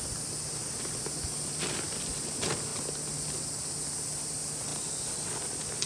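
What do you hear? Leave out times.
Steady high-pitched buzz of an insect chorus, with a few faint clicks.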